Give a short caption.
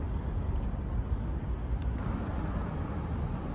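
City street traffic.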